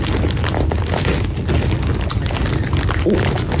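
Tightly wrapped gift packaging being crinkled and torn open by hand, an irregular crackle with a few sharper snaps.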